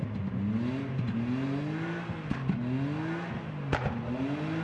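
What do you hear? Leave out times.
A drifting car's engine revved hard over and over.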